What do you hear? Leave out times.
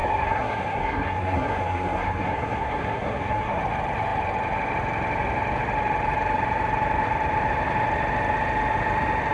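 TVS Sport single-cylinder commuter motorcycle running steadily at cruising speed, heard from the rider's position as a continuous low rumble with a steady hum above it.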